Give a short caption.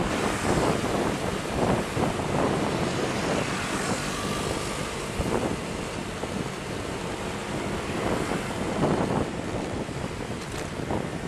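Wind buffeting the microphone of a motorbike-mounted camera while riding through traffic, with road and engine noise underneath.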